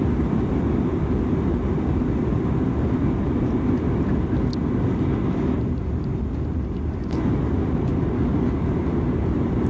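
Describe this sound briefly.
Steady in-flight cabin noise of an Airbus A319-132 heard from a window seat beside its IAE V2500 turbofan: an even, deep drone of engine and airflow.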